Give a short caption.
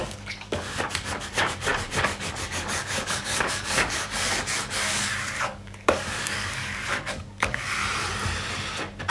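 A diamond-painting canvas and its plastic cover film being handled: rustling, rubbing and scraping, broken by sharp crinkles and small knocks.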